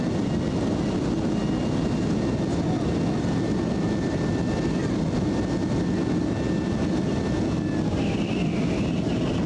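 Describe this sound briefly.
Boeing 767-300ER engine and airflow roar heard inside the passenger cabin during the climb after takeoff, loud and steady.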